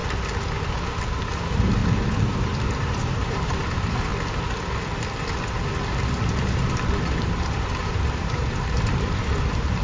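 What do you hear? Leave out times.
Steady rain falling.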